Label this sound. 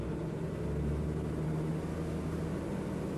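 bus engine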